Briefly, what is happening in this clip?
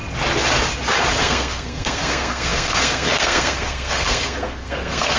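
Rustling and crinkling of a black cloth bag and the shiny wrapping inside it as they are handled and pulled open, in several short bursts.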